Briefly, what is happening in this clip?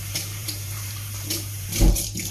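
Kitchen tap running into a bowl of raw shrimp at the sink as hands wash them in the water.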